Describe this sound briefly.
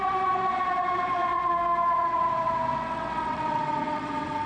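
Fire engine pulling away with its diesel engine under throttle.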